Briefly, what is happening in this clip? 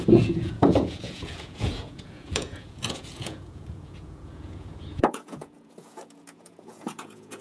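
A steel chisel scraping and prying at an old plywood backer board sealed to a fiberglass hull.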